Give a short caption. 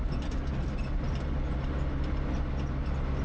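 Dump truck engine running steadily with a low, even hum.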